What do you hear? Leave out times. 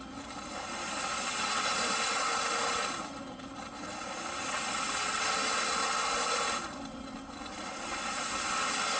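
Eureka PowerSpeed vacuum cleaner's motor running with a loud airy hiss.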